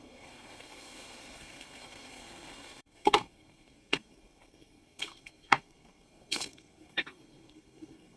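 A covered pan hissing steadily as it cooks on the stove for about three seconds, then, after a cut, a series of short knocks and splashes as chilies, garlic and liquid seasonings such as fish sauce and lime juice are added to a glass blender jar for a seafood dipping sauce.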